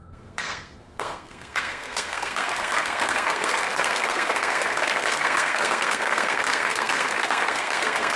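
Three separate hand claps in the first two seconds, then applause builds quickly and keeps going.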